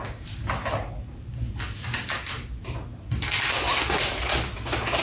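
Packaging rustling and crinkling as packaged craft supplies are handled and moved about on a table, in short irregular strokes that grow busier and louder about three and a half seconds in.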